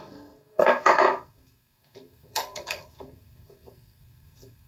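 Wooden knocks and taps as the wooden candlestick and the board it sits on are shifted on the drill press table to centre it under the chuck: two sharp knocks about a second in, then a few lighter taps near the middle.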